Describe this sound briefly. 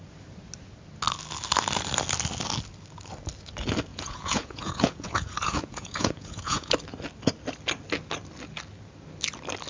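Biting into a cream cheese ball.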